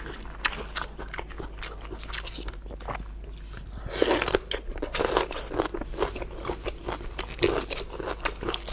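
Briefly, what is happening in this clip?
Close-miked crunching and chewing of bamboo shoot, a dense run of crisp bites and chews.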